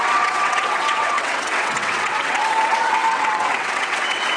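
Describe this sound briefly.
Audience applauding steadily and loudly, with voices calling out among the clapping.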